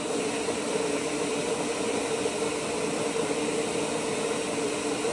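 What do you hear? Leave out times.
Countertop blender motor running steadily, grinding peanuts into peanut butter: a constant whir with a steady hum.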